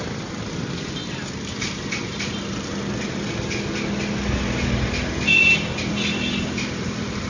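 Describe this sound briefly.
Passing road traffic: motor vehicles going by in a steady street din.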